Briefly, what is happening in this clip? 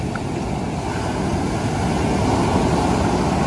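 Heavy surf breaking on a sandy beach.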